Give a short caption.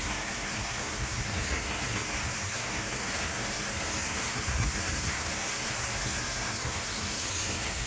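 Steady outdoor hiss of falling water, with wind now and then rumbling on the microphone.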